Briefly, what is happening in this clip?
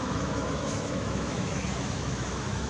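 Loud, steady, unbroken rumbling background noise with a low hum running under it.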